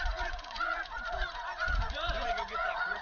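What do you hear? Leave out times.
Dense chorus of snow goose calls, many short high honks overlapping without a break.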